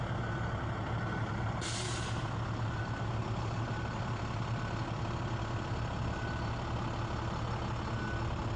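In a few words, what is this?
box truck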